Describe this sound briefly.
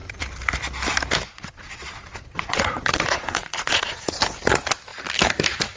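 Stiff plastic blister packaging of a battery LED worklight being torn open and handled, with irregular crinkling and sharp plastic crackles and snaps.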